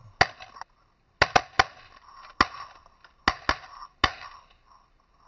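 A ragged volley of about eight shotgun shots from several hunters in quick, uneven succession over about four seconds, fired at geese coming in. It follows the tail of a goose honk at the very start.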